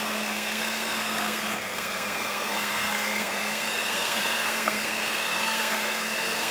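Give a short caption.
Hamilton Beach electric hand mixer running steadily, its beaters mashing cooked potato chunks in a stainless steel pot: a constant motor hum with a higher whine above it.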